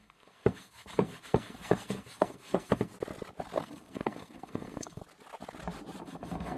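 A cloth rag scrubbed back and forth over a leather bicycle saddle, irregular short scuffing strokes as the surface is wiped clean with a cleaning liquid before leather cream goes on.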